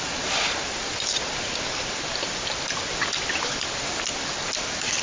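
Metal spoon clicking and scraping against a ceramic plate, a series of sharp clicks that come closer together near the end, with faint chewing between them.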